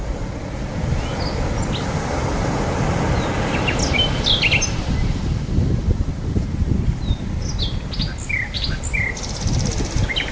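Birds chirping in short, scattered calls, a cluster about four seconds in and more near the end, over a steady low rushing noise.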